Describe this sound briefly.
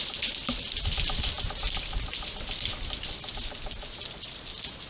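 Underwater ambience over a rocky sea bottom: a dense, steady crackle of tiny clicks with a low rumble of moving water, and a few soft knocks.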